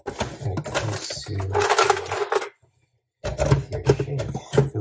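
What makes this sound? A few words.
ice cubes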